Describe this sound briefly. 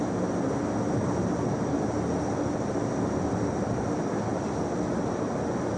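Steady hissing background noise with a thin, faint high-pitched whine over it; no voice.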